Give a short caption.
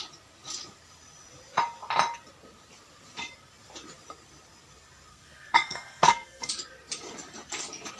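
Chunks of slate stone being handled and set into a glass bowl, clinking against the glass and each other in irregular bursts.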